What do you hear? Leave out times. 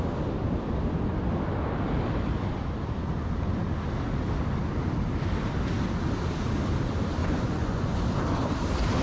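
Shore break of small ocean waves, the surf rushing and washing up the sand, with wind rumbling on the microphone.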